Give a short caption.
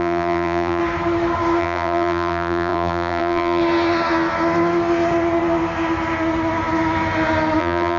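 Stunt car's engine held at high revs as the car spins donuts, with tyres squealing and spinning on the asphalt.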